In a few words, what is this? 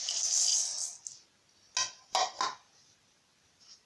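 pouring grain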